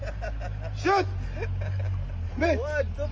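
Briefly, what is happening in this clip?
Sports car engine idling with a steady low hum.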